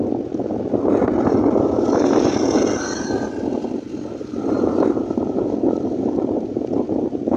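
Wind buffeting the microphone of a moving bike at road speed, a steady fluttering rush. About two seconds in, a brief high whine rises over it as a motorized tricycle is overtaken.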